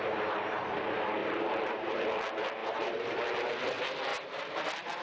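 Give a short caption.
F-16 fighter jet's single jet engine passing overhead: a loud, continuous roar whose tone sweeps and shifts as the jet moves across the sky.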